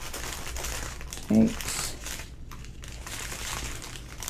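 Small plastic bags of diamond-painting drills crinkling on and off as they are handled and shuffled.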